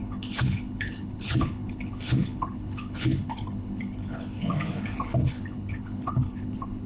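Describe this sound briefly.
Kitchen knife chopping a tomato on a cutting board.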